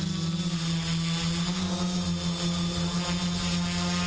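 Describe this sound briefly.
Quadcopter's electric motors and propellers running in flight, a steady buzzing hum picked up close by the onboard camera, its pitch wavering up and down as the flight controller varies motor speed.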